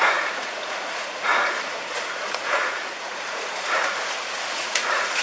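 Tsunami floodwater rushing through a lane: a steady rush of water with a louder splash about every second.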